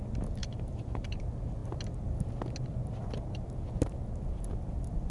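Footsteps crunching in fresh snow, irregular sharp crunches, over a steady low rumble.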